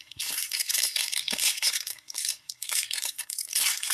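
A foil wrapper of a Panini Chronicles basketball card pack crinkling as it is handled, with a louder sharp rip just before the end as the pack is torn open.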